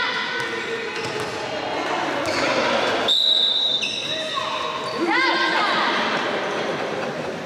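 Youth handball game sounds: players and coaches shouting across the court and the ball bouncing on the wooden floor, with one referee's whistle blast lasting about a second a little before the middle.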